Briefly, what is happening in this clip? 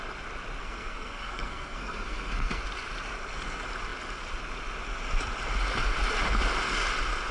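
Rushing river water and splashing around a kayak paddled through small rapids, with paddle strokes in the water.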